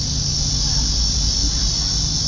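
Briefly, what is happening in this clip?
Steady high-pitched chorus of crickets, with a low rumble beneath it.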